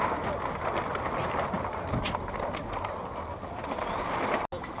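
Loose sails flapping and sailboat rigging clattering in the wind, with wind noise over them and the sound briefly cutting out near the end.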